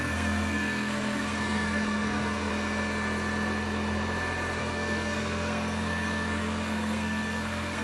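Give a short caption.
A 1960 Hoover Convertible Model 31 upright vacuum cleaner running steadily, a high motor whine over a low hum and the rush of air.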